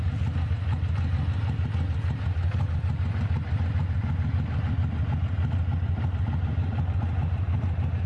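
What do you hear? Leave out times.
1985 Harley-Davidson Ironhead Sportster's air-cooled V-twin engine idling steadily.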